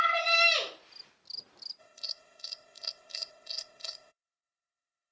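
A girl's voice calls out for a moment, then a cricket chirps in short, high, evenly spaced chirps, about three a second, nine in all. The chirping cuts off suddenly near the end.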